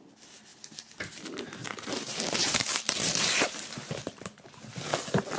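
Plastic shrink-wrap film crinkling and tearing as it is cut open and peeled off a box, in irregular crackles that are loudest around the middle.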